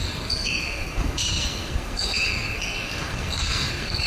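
Basketball sneakers squeaking on a hardwood gym court: a string of short, high squeaks, several a second, over the low rumble of players running in the hall.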